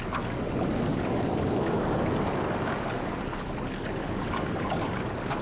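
Wind and sea aboard a sailing yacht under way: a steady rushing of wind and water, swelling slightly about one and a half seconds in, with a few faint clicks.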